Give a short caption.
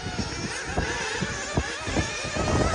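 Several nitro RC buggy engines revving and whining around the track, their pitch rising and falling with the throttle.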